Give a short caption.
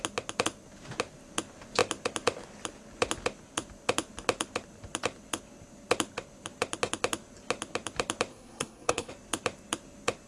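Rapid, irregular clicking of keys being tapped, as in typing, going on almost without pause over a faint steady hum.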